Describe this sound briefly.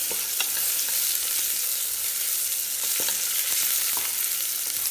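Sliced onions sizzling steadily in hot oil and ghee in an aluminium pressure cooker while a spatula stirs and scrapes them, with scattered light clicks of the spatula against the pot.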